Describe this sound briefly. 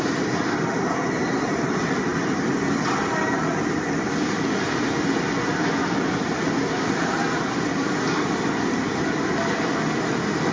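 Fish pieces deep-frying in a black iron kadai of oil, bubbling and sizzling steadily over the rush of a high-flame gas burner, with a few light ladle clinks.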